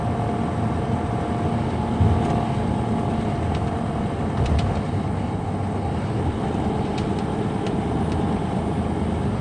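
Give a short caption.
Caterpillar C13 diesel engine of a 2007 MCI D4500CL coach heard from inside the coach, running steadily with a steady high tone over the drone.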